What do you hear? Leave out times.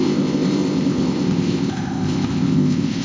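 Small engine on a homemade helicopter frame running steadily.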